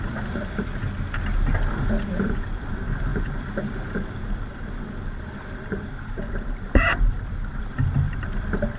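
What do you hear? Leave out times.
Sailboat under sail in rough water: a constant rush of water along the hull and wind rumble.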